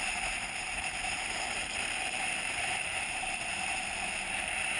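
Motorcycle cruising at a steady speed, heard from a camera mounted on the bike: an even rush of engine and wind noise.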